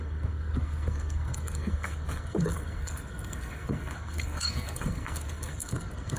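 Irregular light taps and scuffs of footsteps on pavement, a dog and a person walking, with one sharp knock about two and a half seconds in. A low rumble stops at about the same moment.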